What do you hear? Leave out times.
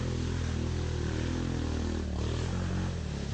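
Yamaha Grizzly 700 ATV's single-cylinder engine running at a steady speed as it wades through a muddy creek.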